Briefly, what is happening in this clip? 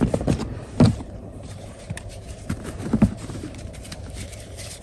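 Hands breaking and crushing blocks of gym chalk in a bed of loose chalk powder: irregular crisp crunches and soft thumps.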